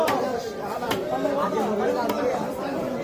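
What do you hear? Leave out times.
A cleaver chopping through a bhetki (barramundi) fillet onto a wooden log chopping block: about five separate sharp chops at uneven intervals, over a steady background chatter of voices.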